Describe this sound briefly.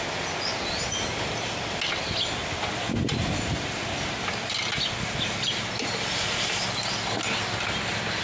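Scattered small clicks and taps of hand work on a lawnmower's metal parts, fitting a washer and bolt at the engine mounting.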